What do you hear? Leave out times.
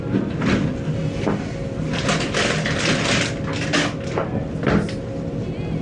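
Toiletries and small containers being picked up and set down on a bathroom counter.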